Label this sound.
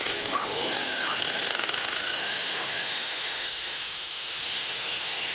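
disc cutter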